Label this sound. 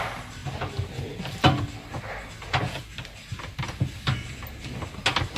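bolt and nut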